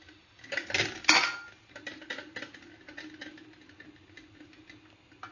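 Two or three sharp clinks of kitchen crockery, utensil against ceramic, about a second in, one with a brief ring. After them comes a quieter stretch with a faint steady hum.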